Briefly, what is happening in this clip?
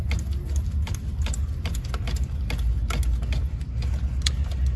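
Small metallic clicks and taps of hand tools and bolts being worked by hand on an engine, over a steady low hum.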